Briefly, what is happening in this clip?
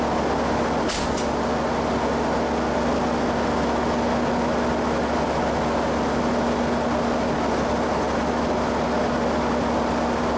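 Ex-JNR KiHa 30-series diesel railcar idling at a stand, heard inside the driver's cab: a steady engine drone with a low hum.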